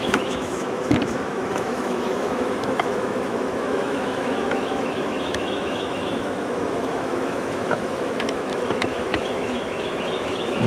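Honey bees buzzing steadily around a worked hive, with a few light clicks.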